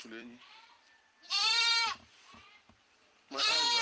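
Two loud, drawn-out calls about two seconds apart, each just under a second long, with brief bits of a man's speech around them.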